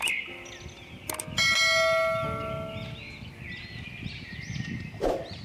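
A bell-like chime rings out about one and a half seconds in and dies away over a second or so, the loudest sound here. Underneath, a small songbird keeps up a run of quick chirps, with a few sharp clicks.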